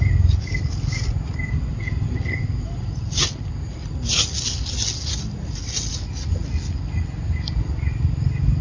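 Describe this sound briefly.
Steady high-pitched insect chorus in two pitches with a low rumble beneath.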